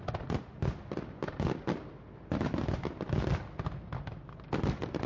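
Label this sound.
fireworks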